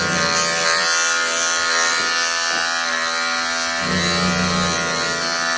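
Wahl professional electric pet clippers humming steadily while shearing a Persian cat's coat around the neck. Twice, a lower rumble lasting about a second sounds under the hum: once near the start and once about three and a half seconds in.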